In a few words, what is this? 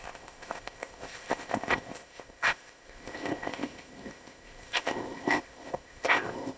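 rotary tool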